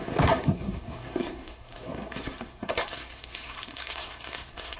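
Hands handling paper and cardboard packaging, with irregular crinkling rustles and a sharp knock about half a second in.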